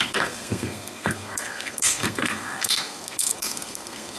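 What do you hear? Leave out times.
Dry peanut shells cracked open by hand: irregular sharp snaps and crackles.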